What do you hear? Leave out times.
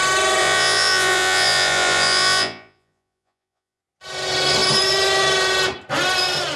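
Ceiling-mounted electric hoist motor running under load as it lifts a diesel engine.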